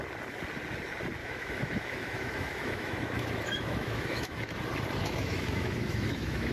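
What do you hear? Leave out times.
Steady rushing noise of riding a bicycle along a paved street: wind on the microphone mixed with tyre and road noise.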